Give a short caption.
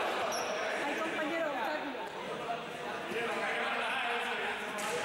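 Many young people talking over one another, with no single voice standing out, in a large echoing sports hall. A few short knocks or thuds sound now and then.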